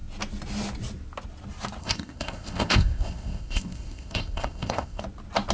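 Small wooden pieces of an Esc Welt Space Box laser-cut plywood puzzle box clicking and tapping as they are moved by hand, with a louder knock about two and a half seconds in.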